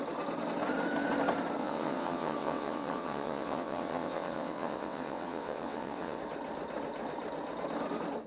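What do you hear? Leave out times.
Singer EM9305 embroidery machine stitching out a design, its needle running at speed.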